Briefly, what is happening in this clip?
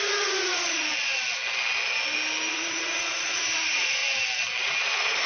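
Handheld rotary tool running at high speed, its bit grinding eye holes into a small mahogany carving. The motor's whine dips in pitch and recovers several times as the bit bears into the wood and eases off.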